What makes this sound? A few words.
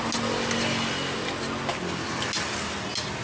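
vehicle engine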